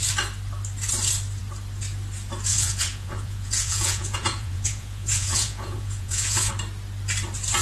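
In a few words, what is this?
knife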